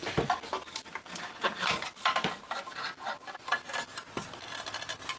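Plastic case halves of a Commodore 128 power supply being handled and pulled apart: irregular plastic clicks, knocks and scraping, loudest about one and a half to two seconds in.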